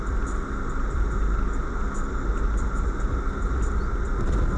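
A car driving along a wet, snowy highway, heard from inside the cabin: a loud, steady rumble of engine and tyre noise with faint scattered ticks.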